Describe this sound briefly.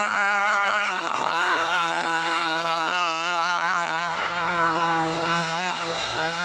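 Several petrol RC racing boats with two-stroke chainsaw and brushcutter engines running at high revs together, their overlapping pitches wavering up and down as they race.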